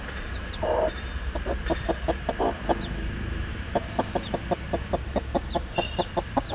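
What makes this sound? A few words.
chicken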